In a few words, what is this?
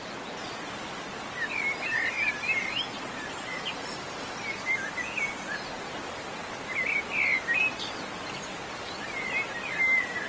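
bird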